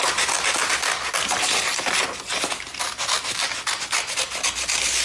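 Small scissors cutting through a sheet of painted paper: a run of quick, irregular snips with the scrape and rustle of the paper.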